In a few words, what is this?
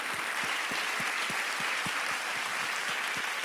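audience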